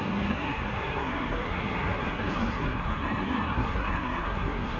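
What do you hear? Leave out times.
Road traffic on a busy main road.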